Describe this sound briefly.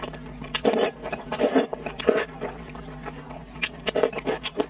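Close-miked eating sounds of braised pork and sweet-potato glass noodles: wet chewing and smacking clicks at an irregular pace.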